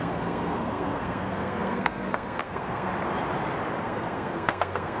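Steady street-traffic hum with a few sharp clinks of ceramic plates and bowls being set down on a glass-topped table: three about two seconds in and two more near the end.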